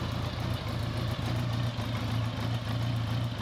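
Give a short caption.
1981 Honda Goldwing GL1100's flat-four engine idling steadily.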